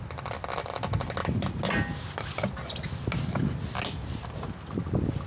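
Steel spare wheel scraping and knocking against the hub and wheel studs as it is worked into place by hand, with irregular small clicks and a sharper metallic knock about one and a half seconds in and another about three and a half seconds in.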